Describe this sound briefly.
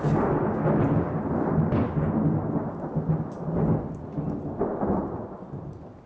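Thunder from a close cloud-to-ground lightning strike.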